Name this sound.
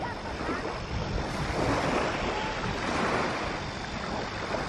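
ocean waves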